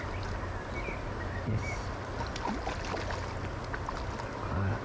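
River water running steadily over stones, with a few short clicks and small gurgles over the rush.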